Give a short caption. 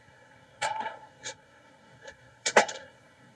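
A few short sharp clicks and knocks, some in quick little clusters.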